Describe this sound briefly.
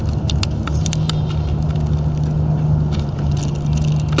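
House finch pecking and husking seeds in a plastic window feeder: scattered sharp clicks and taps over a steady low hum.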